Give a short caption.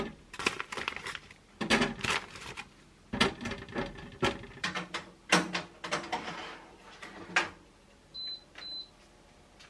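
Kitchen food-prep sounds: a plastic bag of frozen tofu tenders rustling, and the tenders set down on a wire air-fryer tray with many small clicks and knocks.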